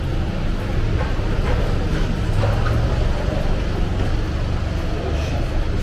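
City street ambience: a steady low rumble of distant traffic.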